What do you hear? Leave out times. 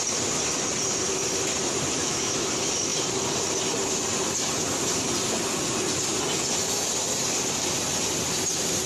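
Toilet-paper production and single-roll packing machines running: a steady mechanical din with a low hum and a high hiss, broken now and then by short sharp clicks and clacks of the mechanism.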